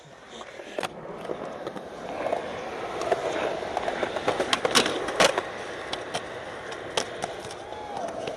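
Skateboard wheels rolling on concrete, growing louder from about half a second in, with several sharp clacks of the board along the way.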